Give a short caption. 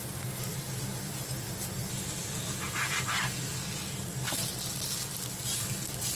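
Adai batter sizzling in oil on a hot tawa.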